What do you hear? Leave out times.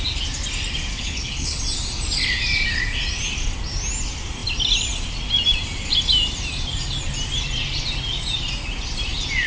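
Woodland birdsong.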